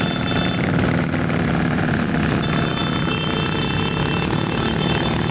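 Motorcycle engines of a riding convoy running together, a dense rapid low pulsing, with thin steady high tones coming in near the start and again in the middle.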